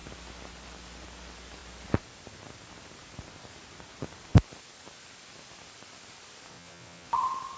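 Hiss of an old optical film soundtrack, with a low hum that drops out about two seconds in and scattered clicks and pops; the loudest is a sharp pop about four and a half seconds in. Near the end a high steady tone sounds and fades.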